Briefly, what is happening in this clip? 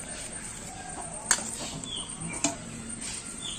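Birds giving short scattered chirps.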